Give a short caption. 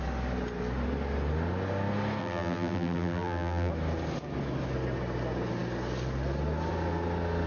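All-terrain vehicle engine running hard under load, its pitch rising and falling repeatedly as the throttle is worked.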